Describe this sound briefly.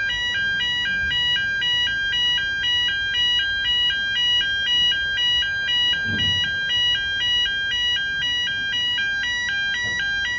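Level crossing warning alarm sounding a continuous, rapidly warbling two-tone yodel, over the low rumble of loaded cement tank wagons rolling across the crossing.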